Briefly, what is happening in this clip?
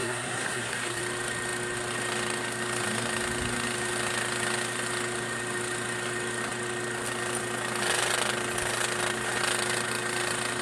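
Homemade K'nex chipper driven by an electric motor, running steadily with a constant hum while handfuls of snow are fed in and shredded.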